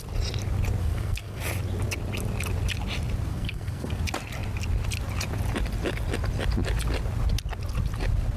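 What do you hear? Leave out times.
Close-miked chewing of soft stewed pork: wet smacking and clicking mouth sounds at an irregular pace, over a steady low rumble.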